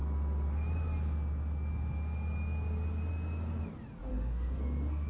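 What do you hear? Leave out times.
Heavy construction machinery working: diesel engines rumbling under load that rises and falls, with hydraulic whines gliding up and down in pitch.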